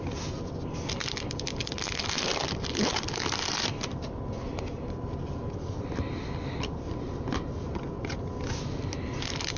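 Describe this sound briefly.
A stack of baseball trading cards being slid and flipped through by hand.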